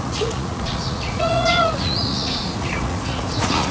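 Domestic cat meowing once, a short meow that rises and falls, about one and a half seconds in.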